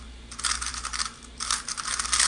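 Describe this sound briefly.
3x3 speed cube being turned fast: runs of rapid plastic clicking and rattling from the turning layers.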